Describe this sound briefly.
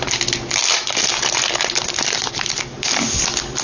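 Shiny foil wrapper of a Yu-Gi-Oh! booster pack crinkling and being torn open by hand.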